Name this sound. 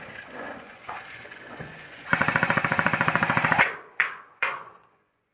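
airsoft gun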